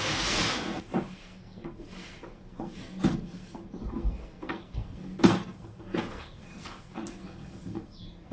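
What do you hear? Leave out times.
Scattered clicks, taps and small knocks of hands and a screwdriver working wires and terminals in a domestic consumer unit.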